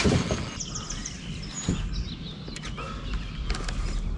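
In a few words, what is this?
bird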